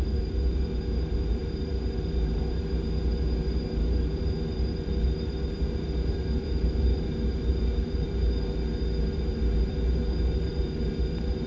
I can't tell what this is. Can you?
Soundscapes > Indoors
Women’s Bathroom in SAC Basement
Loud as hell bathroom in the basement of one of the buildings on my campus. There was also a freaky crack in the wall. Works best if you turn it up.
bathroom, drone